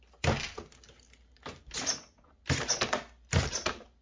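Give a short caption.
Redcat Sixty-Four RC lowrider hopping.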